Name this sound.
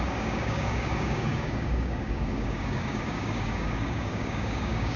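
ambient noise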